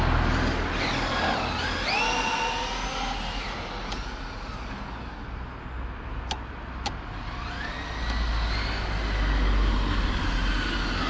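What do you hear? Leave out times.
Traxxas Unlimited Desert Racer electric RC truck driving, its motor whine repeatedly rising and falling in pitch as it speeds up and slows down.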